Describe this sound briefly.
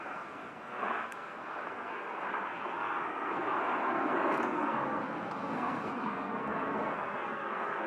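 A close formation of Aermacchi MB-339 PAN jet trainers flying overhead, their jet engines making a steady roar.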